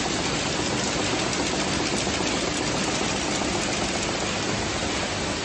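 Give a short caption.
Screw-making machinery running in a factory: cold heading machines working with a rapid, evenly spaced clatter of strokes.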